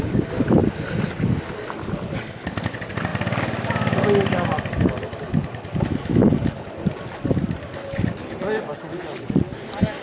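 Gusty wind buffeting the microphone in a snowstorm, with irregular low thumps, and people's voices in the background.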